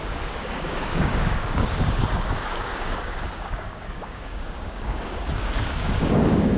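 Wind buffeting the microphone in gusts over the wash of lake waves against the shore, with a stronger gust near the end.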